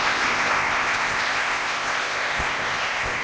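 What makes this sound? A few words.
applause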